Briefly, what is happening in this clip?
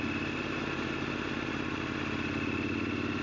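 Triumph Scrambler 1200 XC's 1200 cc parallel-twin engine running under way, recorded raw from the bike.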